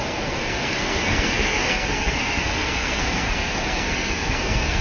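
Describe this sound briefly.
Steady rush of river whitewater spilling past rocks below a low weir, with wind buffeting the microphone in low rumbles.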